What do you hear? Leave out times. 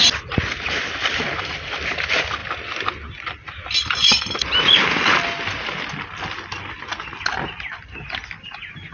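A calf suckling straight from a goat's udder.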